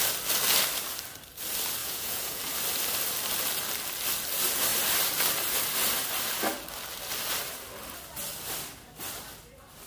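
Thin black plastic carrier bag rustling and crinkling as it is pulled off a bundled roll of canvas, easing off near the end.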